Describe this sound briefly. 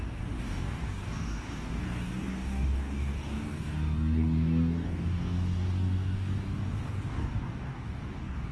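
City buses passing and pulling away along a busy road, their engines rising in pitch as they accelerate, over a steady wash of traffic noise.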